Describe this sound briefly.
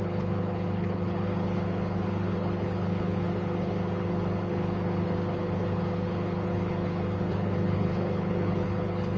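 Microwave oven running: a steady, unchanging electrical hum.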